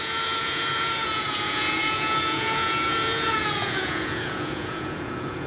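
Handheld rotary tool with a cutting disc grinding into an ancient human bone to cut out a sample: a steady high whine with a rasping hiss. The pitch sags a little as the disc bites and slides lower about four seconds in.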